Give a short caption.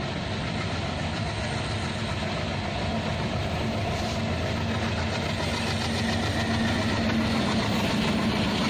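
Diesel freight train passing.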